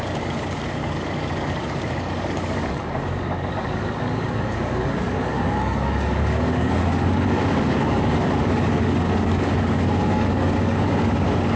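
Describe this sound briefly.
Heard from inside the cabin, a 2002 MCI D4000 coach's Detroit Diesel Series 60 engine pulls under way through its Allison automatic transmission.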